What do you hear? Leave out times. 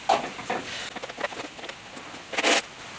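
Hands working on the heater box fasteners in a truck's engine bay.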